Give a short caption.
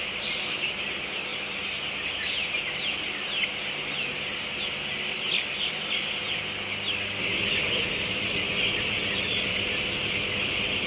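A large flock of five-week-old broiler chickens cheeping in a dense, continuous chatter of many overlapping short chirps, over a steady hum.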